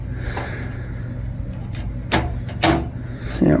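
Two sharp knocks about half a second apart, a little past halfway, from the open steel desktop computer case being handled and tilted, over a steady low hum. A brief vocal sound follows near the end.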